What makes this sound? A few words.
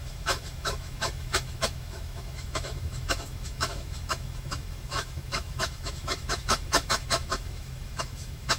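paintbrush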